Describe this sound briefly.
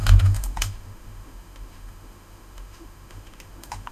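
Computer keyboard keystrokes in a few short clusters of clicks.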